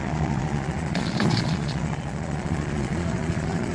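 Go-kart engines running on the track: a steady, low engine rumble.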